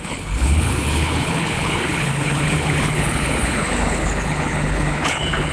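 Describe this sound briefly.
Heavy diesel engine of a crawler bulldozer running hard under load as it pushes a loaded log truck stuck in mud.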